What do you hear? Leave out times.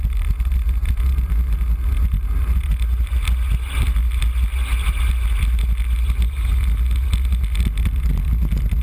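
Wind rumbling steadily over the microphone of a bike-mounted camera on a fast road-bike descent. Underneath is a fainter hiss of tyres on wet asphalt.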